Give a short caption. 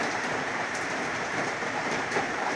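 Heavy rain falling in a steady downpour, an even hiss with scattered sharper strikes of individual drops.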